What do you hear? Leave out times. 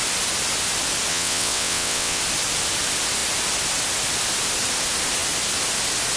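Loud, steady static hiss, brightest in the high pitches and unchanging throughout, with no other sound standing out of it.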